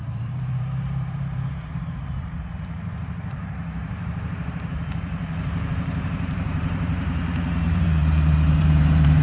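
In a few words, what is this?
car engine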